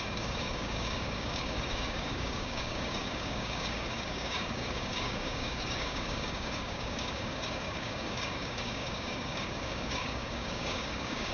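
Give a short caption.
Production-line machinery running, with frequent light clicks and clinks from tins on a conveyor.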